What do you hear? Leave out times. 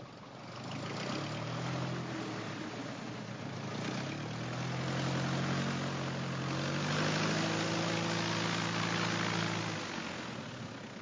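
Single-engine high-wing light aircraft's piston engine and propeller running as the plane taxis in after landing, its pitch rising and falling.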